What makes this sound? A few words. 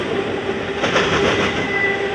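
freight train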